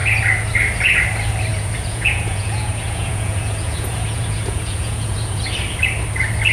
Fuxing Rd., Liuqiu Township - Birds singing
Birds singing, Chicken sounds, Traffic Sound
Zoom H2n MS+XY